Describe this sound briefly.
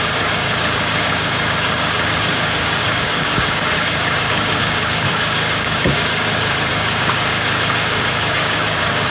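2014 Toyota Camry engine idling steadily, heard from beneath the car, with the transmission warmed to operating temperature for a fluid level check. A couple of brief clicks.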